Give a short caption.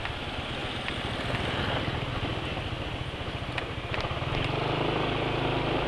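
Motor scooter engine running while riding, with wind and road noise; the rider calls the engine note a bit rough on its current oil.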